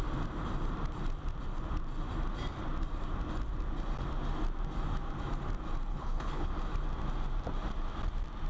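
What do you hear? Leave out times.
Car driving along a road, heard from inside the cabin.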